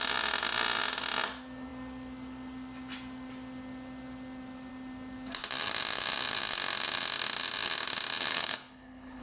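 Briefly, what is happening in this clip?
Small MIG welder striking tack welds on steel plate, kind of outside the welder's range for the thickness.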